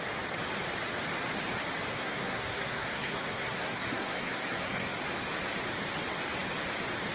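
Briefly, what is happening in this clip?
Steady rushing of falling water from a rainforest waterfall.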